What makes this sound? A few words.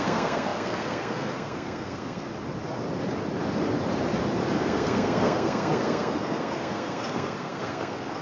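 ocean waves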